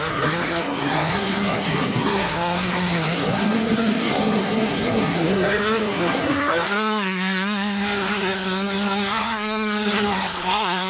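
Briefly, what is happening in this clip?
Several 50cc racing quad engines revving up and down together, their overlapping whines rising and falling as the riders throttle on and off.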